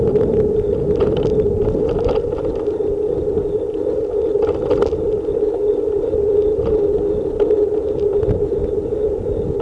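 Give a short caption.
Bicycle ridden along a city bike lane next to car traffic: a steady road rumble and hum, with occasional light rattles from the bike.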